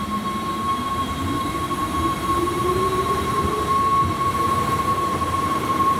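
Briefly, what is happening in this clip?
NS SLT Sprinter electric multiple unit pulling away and accelerating past the platform. Its electric traction drive whines, one tone climbing quickly to a steady high pitch and another rising slowly, over growing rolling noise.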